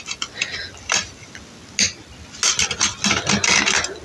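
A DVD being pressed onto the plastic centre hub of a disc case, with sharp plastic clicks and taps: one click about a second in, another at two seconds, then a quick run of clicks in the second half.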